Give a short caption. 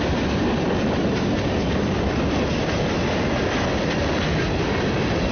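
Freight train of covered hopper cars rolling past at close range, a loud, steady rumble and clatter of steel wheels on the rails.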